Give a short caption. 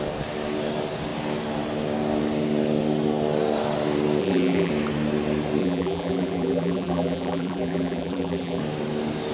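Turboprop engines of a small twin-engine aircraft running steadily at idle.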